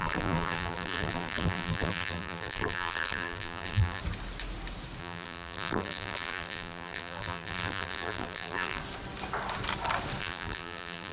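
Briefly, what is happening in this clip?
Kitchen knife slicing through a peeled banana flower and knocking on a wooden chopping board: irregular crisp cuts and taps.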